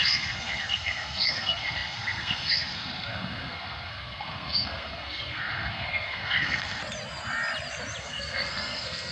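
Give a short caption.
Wild birds chirping and calling over a steady outdoor hiss.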